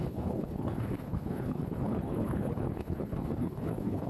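Loud wind buffeting on the microphone of a camera mounted on a flying RC model plane, as airflow rushes over it.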